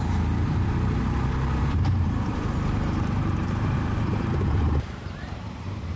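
Auto-rickshaw (tuk-tuk) engine running steadily as it drives along a road, heard from inside the open passenger cabin with road noise. About five seconds in it cuts to quieter outdoor traffic background.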